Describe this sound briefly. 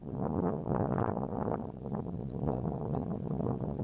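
Wind buffeting the microphone: a rough, gusting rumble that rises and falls without letting up.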